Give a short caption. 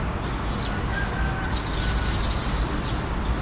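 Domestic cat meowing.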